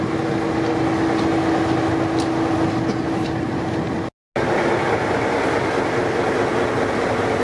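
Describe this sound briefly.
NS 2200-class diesel locomotive 2278 running steadily as it hauls a train of vintage carriages slowly past, with a held engine hum.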